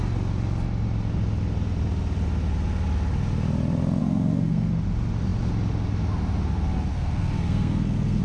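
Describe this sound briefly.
Harley-Davidson V-twin motorcycle engine, heard from on board, its revs repeatedly rising and falling as the rider accelerates and backs off through bends.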